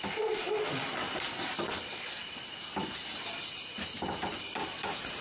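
Scattered knocks and clicks of footsteps and a wooden door being pushed open, with a small cluster of knocks near the end, over a steady high chirring of night insects.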